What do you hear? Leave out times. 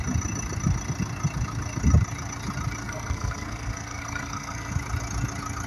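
Terex TX760B backhoe loader's diesel engine running steadily while the machine moves across the yard.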